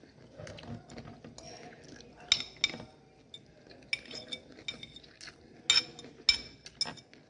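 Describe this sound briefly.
Cutlery clinking and scraping against a plate during a meal.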